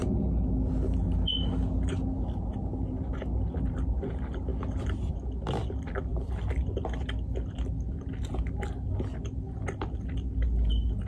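A person chewing a mouthful of food close to the microphone: faint, irregular wet clicks and smacks, with one sharper, louder click about a second in.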